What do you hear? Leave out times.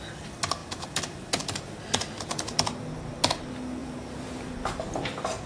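Typing on an Apple laptop keyboard.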